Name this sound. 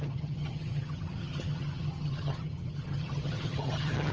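wind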